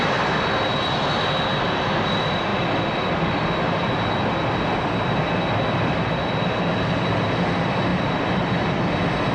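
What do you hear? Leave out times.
A Boeing 767's twin General Electric CF6-80C2 turbofans running at taxi power as the airliner rolls past: a steady loud jet rush with a high whistling tone over it.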